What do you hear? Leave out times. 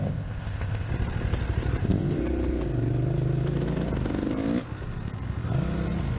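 Motorcycle engine under way on a dirt trail, its pitch rising and falling over and over as the throttle is opened and closed.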